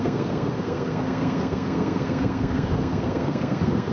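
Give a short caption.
Hopped-up 430 cubic-inch V8 of a 1947 Diamond T hot-rod truck idling with an even, heavy beat.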